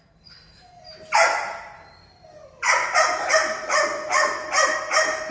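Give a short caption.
A dog barking in a tiled kennel room, each bark trailing off in echo.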